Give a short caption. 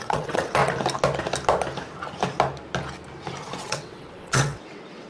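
A spoon clinking and scraping against a stainless steel saucepan while stirring thick ragi porridge: a quick run of knocks.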